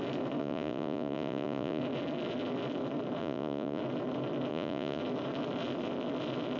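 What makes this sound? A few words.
explosion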